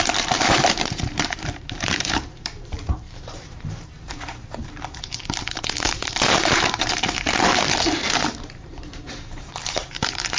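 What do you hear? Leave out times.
Cellophane wrappers on Panini Mosaic football card packs being torn open and crinkled by gloved hands.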